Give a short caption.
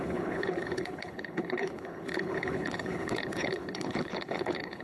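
A mountain bike being ridden over a snowy, leaf-covered dirt trail: steady rolling tyre noise with frequent clicks and knocks as the bike rattles over bumps.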